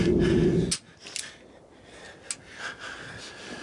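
A man's low growl, held for about the first second and then cut off, followed by quiet with a couple of faint clicks.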